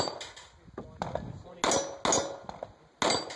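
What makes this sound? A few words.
pistol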